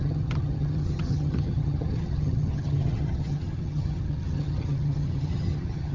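Steady low rumble of a 2013 Toyota Limo Gen 2 sedan on the move, engine and road noise heard from inside the cabin.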